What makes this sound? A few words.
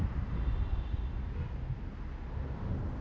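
bicycle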